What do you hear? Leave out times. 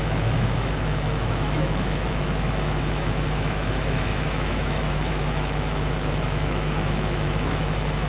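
Steady city street noise with cars passing on the road, over a constant low hum.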